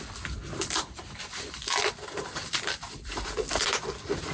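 Packaging wrap being pulled off a new handbag by hand, crinkling and tearing in short bursts, about three of them a second or so apart.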